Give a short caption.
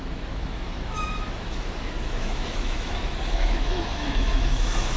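Street traffic: a queue of cars and a box truck idling and creeping along a narrow street.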